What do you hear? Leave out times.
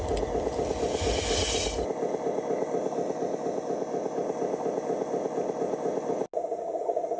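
RC dump truck's drive motor and gearbox running with a steady, fast rattling whir.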